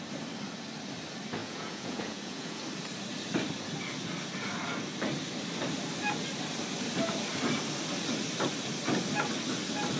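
Narrow-gauge (2 ft 6 in) steam train: a steady hiss and rumble with scattered clicks and knocks, getting a little louder and busier in the second half.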